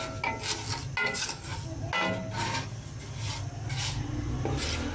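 A spatula stirring semolina in ghee in a metal pot, knocking against the pot's side with about four ringing clinks in the first two and a half seconds, then scraping more steadily.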